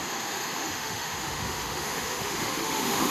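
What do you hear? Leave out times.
Ocean surf: waves breaking and washing in.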